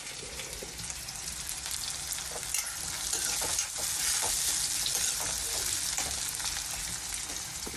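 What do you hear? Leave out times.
Sliced onions sizzling as they fry in oil in a kadhai, with a slotted steel spatula scraping and clicking against the pan as they are stirred.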